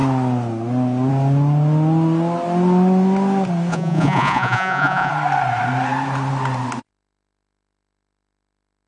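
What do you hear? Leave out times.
Historic rally cars driving hard through a hairpin one after another, their engines revving up and dropping again and again through the gear changes.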